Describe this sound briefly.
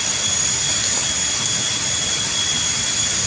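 Steady rain, an even hiss, with a thin, continuous high-pitched whine over it.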